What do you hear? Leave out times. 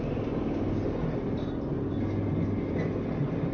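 Metal lathe running steadily with a hum, machining a steel sliding-gate wheel.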